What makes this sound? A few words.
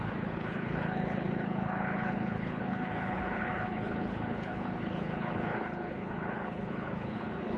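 vehicle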